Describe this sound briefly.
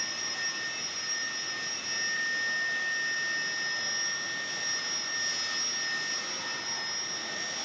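Food-processing line machinery running in a factory hall: a loud, steady mechanical din with two constant high-pitched whines over it.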